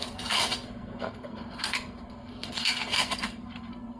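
Dry papery skin of a red onion being peeled off by hand: about four short crackling rustles.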